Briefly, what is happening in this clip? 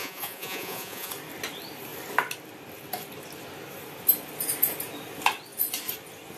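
A perforated metal spoon scraping and clinking against the sides of a metal pressure-cooker pot as mutton pieces are stirred and fried. There are irregular knocks.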